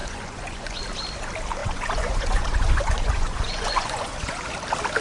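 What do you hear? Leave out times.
Steady trickling and rushing of flowing river water.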